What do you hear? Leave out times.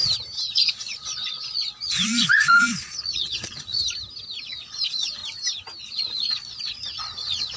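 A flock of young country chicks peeping continuously, many high, downward-slurred peeps overlapping.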